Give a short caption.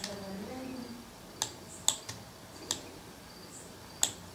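Scattered sharp clicks of a computer mouse and keyboard, about five in all, spaced irregularly over low room noise.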